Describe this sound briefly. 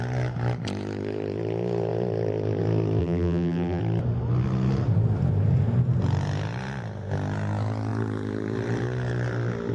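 Off-road race motorcycles revving and passing one after another, their engine pitch rising and falling as each goes by.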